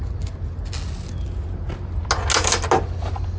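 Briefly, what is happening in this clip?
Ferro rod struck with the spine of a Victorinox Fieldmaster's saw blade.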